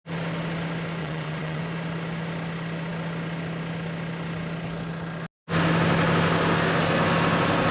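Handheld propane torch hissing steadily as it thaws frozen tractor hydraulic couplers, whose cold, stiff oil keeps them from latching. An engine idles steadily underneath. The sound drops out briefly twice.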